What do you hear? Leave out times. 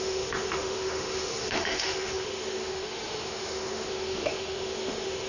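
Chopped onion sizzling in a frying pan over a steady hum. A metal garlic press clicks lightly several times as the garlic is scraped off it with a wooden spoon.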